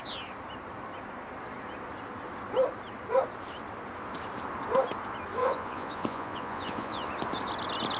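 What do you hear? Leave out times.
A dog barking in pairs of short barks, several times, over a steady outdoor background hiss.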